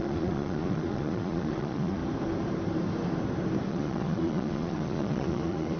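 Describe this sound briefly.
Cabin noise of a Boeing 777-200ER taxiing: the twin jet engines at low power give a steady rumble with an even low hum.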